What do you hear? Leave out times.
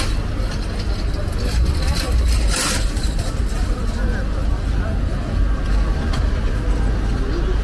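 Busy street ambience.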